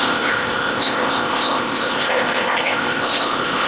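A jar of ground black pepper being shaken over peeled potato chunks in a plastic bowl, giving a few soft rattles about two to three seconds in, over a faint steady hum.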